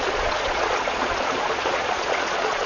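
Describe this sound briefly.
Small stream flowing.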